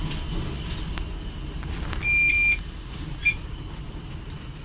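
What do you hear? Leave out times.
Cab of a ChS4T electric locomotive rolling slowly: a low rumble of the running gear and equipment, with scattered clicks and a few short beeps.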